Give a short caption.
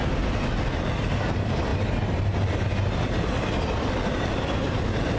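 Double-stack intermodal freight train of container well cars passing close by: a steady, loud noise of steel wheels running on the rails.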